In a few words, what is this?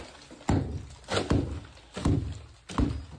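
hatchet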